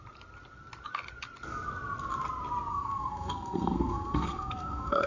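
Emergency-vehicle siren wailing, two slow rising and falling tones that overlap and cross, over small clicks and smacks of chewing on chicken wings. A brief loud horn-like blast comes near the end.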